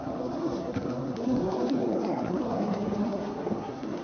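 Steady low rumble of riding an electric unicycle, its tyre rolling off the asphalt path onto a wooden boardwalk, mixed with wind on the microphone; it swells a little midway.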